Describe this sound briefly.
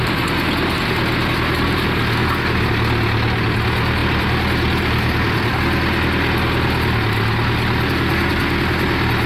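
Farm tractor's diesel engine running steadily under load while pulling a tine cultivator through ploughed soil, heard close up from the driver's seat.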